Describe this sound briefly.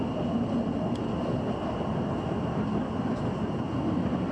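Kumamoto city tram running along street track, heard from inside the car.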